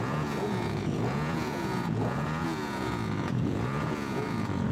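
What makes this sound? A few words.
motorcycle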